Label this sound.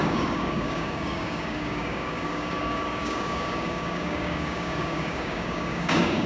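factory noise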